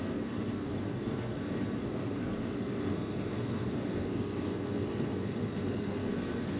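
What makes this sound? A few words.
air conditioner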